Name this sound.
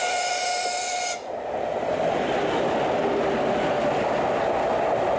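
diesel locomotive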